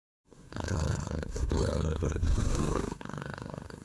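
A cat purring, a low fast rattle that starts just under a second in and runs in long stretches with short breaks between breaths.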